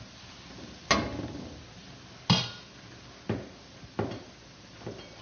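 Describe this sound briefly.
Metal spatula scraping and knocking against a stainless steel wok while sliced beef and onions sizzle steadily.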